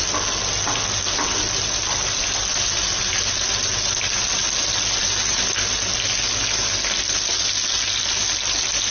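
Cornflour-coated sweet corn kernels deep-frying in a kadai of hot oil: a steady sizzling hiss with faint scattered crackles, growing a little louder near the end.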